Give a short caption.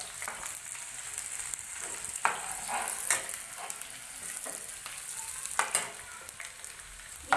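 Food frying in hot oil in a wok, a steady sizzle, with a metal ladle stirring it and knocking against the pan a few times.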